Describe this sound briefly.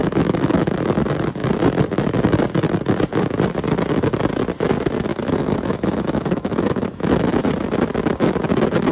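Several 500-gram consumer firework cakes firing together in a dense, unbroken barrage, launch thumps and bursting crackle running into one another with no pause.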